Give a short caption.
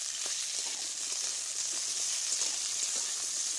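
Potato wedges and drumstick (moringa) pieces sizzling steadily in hot oil in an iron wok, with the occasional scrape and knock of a metal spatula stirring them.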